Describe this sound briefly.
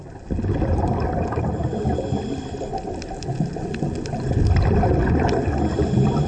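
Scuba regulator exhalations heard underwater.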